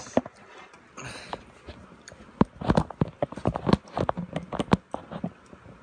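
Handling noise from a phone held close to its microphone: irregular knocks, taps and rubbing as it is moved and propped up, with a short rustle about a second in.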